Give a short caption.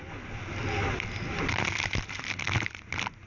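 Stand-up jet ski racing at full throttle, heard from a camera on the craft: a steady, loud engine and jet-pump drone mixed with wind and spray.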